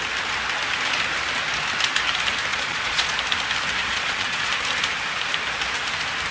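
HO scale model freight train rolling past on sectional track: a steady rolling hiss of small metal wheels on the rails, with light, irregular clicks as the wheels cross the rail joints.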